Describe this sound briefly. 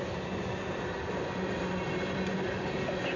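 Loaded freight train of tank cars rolling past close by: a steady, loud rumble and clatter of steel wheels on the rails.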